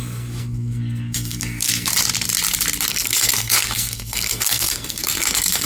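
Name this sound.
card pack wrapper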